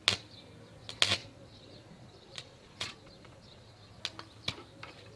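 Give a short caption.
A homemade salt-water arc welder: a thin iron electrode held in pliers snaps and crackles in short, irregular sparks against a steel plate, and the arc never holds. The salt in the water is not yet fully dissolved, which the maker says keeps it from welding well.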